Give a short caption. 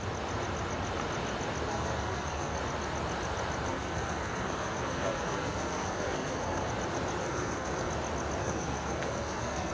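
Steady low rumble and hiss of background vehicle noise.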